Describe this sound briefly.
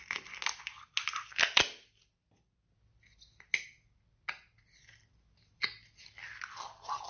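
Clear yellow slime being pulled out of a plastic jar with the fingers and stretched: sticky squelching and crackling in several bursts with quiet gaps between.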